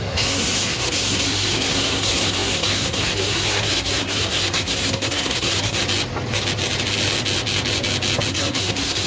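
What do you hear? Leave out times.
TIG welding arc on aluminium tube, fed by a Miller welder set to about 175 amps with argon shielding: a steady crackling hiss over a low electrical hum.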